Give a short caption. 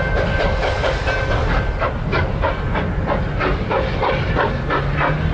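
Steam locomotive #4960, a former Chicago Burlington & Quincy 2-8-2 Mikado, working a passenger train at slow speed.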